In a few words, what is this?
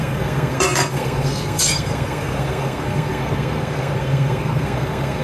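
spatula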